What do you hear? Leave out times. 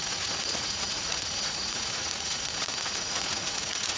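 A 36-inch gold wire sparkler burning: a steady hiss dotted with many small, sharp crackles as it throws sparks.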